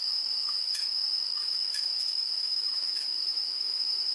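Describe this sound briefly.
Crickets chirring in one steady, unbroken high trill, with a few scattered light clicks and cracks.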